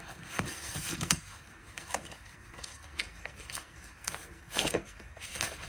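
Paper banknotes rustling faintly as they are pulled from a clear plastic binder pocket and fanned through by hand to count, with a few soft ticks.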